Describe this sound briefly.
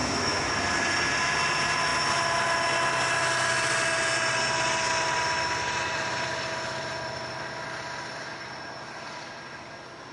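A diesel freight train passing.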